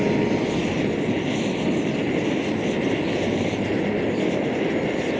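Portable camping stove burning under a cooking pot: the steady hiss of the burner flame.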